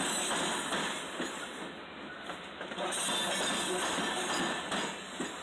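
Freight train of covered hopper cars rolling past close by, with steel wheels clanking and clicking over the rail joints.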